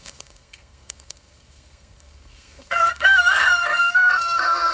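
A rooster crowing once, a loud call of about two seconds starting about three seconds in and dropping to a lower note at the very end.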